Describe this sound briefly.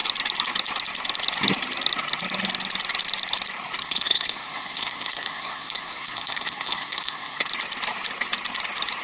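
Small haircutting scissors snipping into a lock of hair, point-cutting the ends. Faint, quick runs of crisp clicks with short pauses between them.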